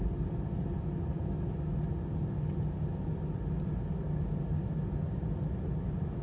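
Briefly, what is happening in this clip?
Airbus A319 taxiing, heard from inside the passenger cabin: a steady low rumble from the engines and rolling gear, with a few steady engine tones.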